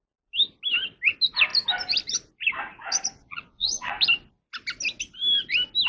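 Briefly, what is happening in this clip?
Oriental magpie-robin singing: a long run of varied high whistles, chirps and slurred notes, with short pauses between phrases.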